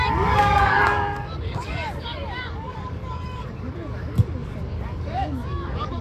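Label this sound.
spectators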